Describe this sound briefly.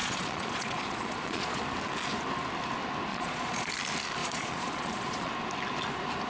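A toasted sourdough steak sandwich dripping with creamy mushroom sauce being squeezed and pulled apart by hand.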